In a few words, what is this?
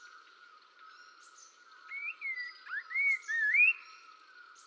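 bird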